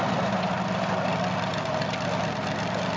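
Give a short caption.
V8 engine in a converted grey Massey Ferguson tractor running steadily at low revs as the tractor creeps along.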